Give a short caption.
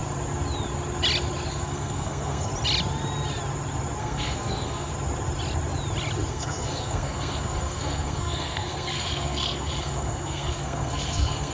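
Outdoor ambience of birds and insects.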